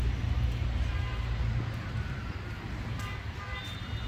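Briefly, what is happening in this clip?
Wind buffeting the phone's microphone.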